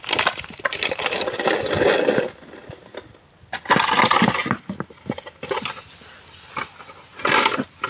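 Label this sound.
snow shovel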